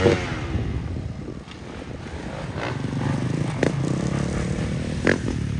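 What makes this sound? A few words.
motorcycle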